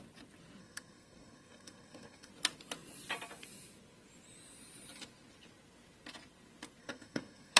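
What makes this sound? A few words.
ribbon cable connector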